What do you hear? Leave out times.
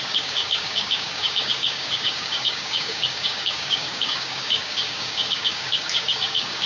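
Night-time chorus of frogs and insects.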